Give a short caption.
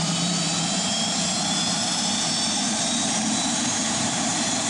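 Bell 206 JetRanger's Allison 250 turboshaft starting up: a turbine whine climbs in pitch.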